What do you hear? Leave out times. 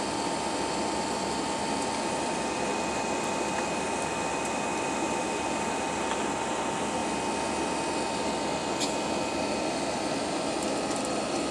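Airbus A320 cabin noise in the climb after takeoff: the jet engines' steady rush with a constant high whine over it, heard from a window seat beside the wing. A few faint ticks are heard now and then.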